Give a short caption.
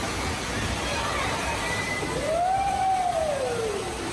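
Water running steadily down a small water slide and splashing into a shallow pool.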